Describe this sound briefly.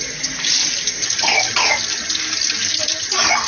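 Water running from a tap and splashing over fresh herbs being rinsed by hand, spattering into a plastic colander of vegetables.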